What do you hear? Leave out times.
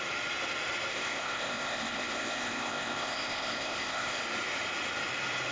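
Handheld craft heat tool running steadily, its fan blowing a constant hiss with a faint steady whine, drying water-spritzed distress ink on a paper tag.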